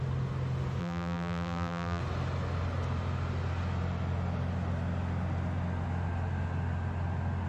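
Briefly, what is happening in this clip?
International Harvester 1486 tractor's six-cylinder turbo diesel running steadily at idle, a deep even drone.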